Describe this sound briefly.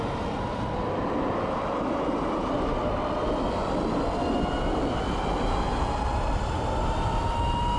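Electric-converted Kawasaki KLX motorcycle accelerating.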